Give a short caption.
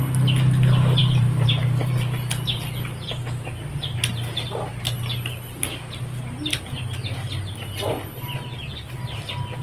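Eating rice with the fingers: short clicks and smacks of chewing and of fingers mixing rice on a plate, mixed with chickens clucking.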